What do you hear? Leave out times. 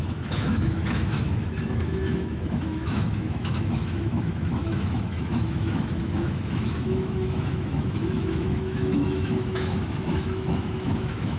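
HO-scale model container freight train rolling past, its wagon wheels clicking over the rail joints.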